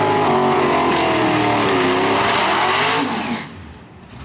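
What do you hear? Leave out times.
Two Ford Lightning pickups' V8 engines at a drag strip start line: revving up and down, settling.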